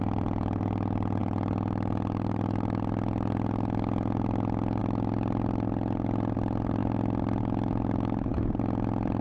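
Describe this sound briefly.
Harley-Davidson Forty-Eight's air-cooled V-twin running through Vance & Hines aftermarket exhaust pipes while riding. The engine note is loud and steady and rises slowly in revs.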